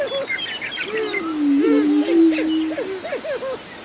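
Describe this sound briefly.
Prairie chickens calling on a lek: many short rising-and-falling cackling calls.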